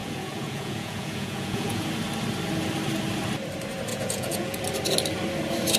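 Low steady workshop hum, then from about halfway a run of light metallic clicks and taps, the sharpest near the end, as a steel vernier caliper is slid and set against a steel workpiece on a lathe.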